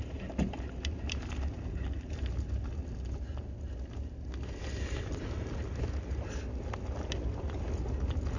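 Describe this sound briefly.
Steady road and engine rumble inside the cabin of a moving car, with a few light clicks and rattles over it.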